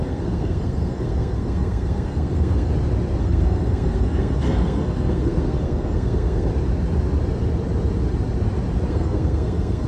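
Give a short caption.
CN freight train's covered hopper cars rolling past close by: a steady rumble of wheels on rail.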